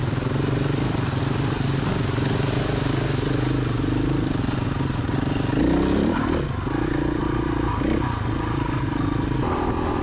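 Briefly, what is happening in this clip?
Motorcycle engine running while the bike is ridden.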